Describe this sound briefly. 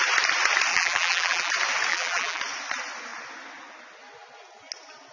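Applause from a large seated group.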